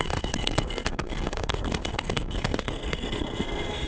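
Yamaha FZ motorcycle being ridden on a rough road: the engine runs under heavy wind noise on the microphone, with frequent short knocks and rattles from the bike going over the uneven surface.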